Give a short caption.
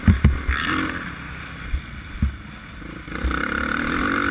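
Suzuki RM-Z450's single-cylinder four-stroke engine revving up and easing off again and again as the rider accelerates and shuts off around the motocross track, heard from a helmet camera with wind rush over it. Sharp low thumps come through at irregular intervals as the bike hits bumps.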